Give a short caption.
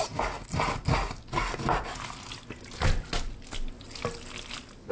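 Kitchen prep sounds: knocks and clicks of raw beef being handled and cut on a wooden cutting board.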